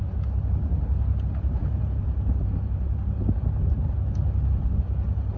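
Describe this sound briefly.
Steady low rumble of wind buffeting the microphone and a fishing boat's engine running at sea.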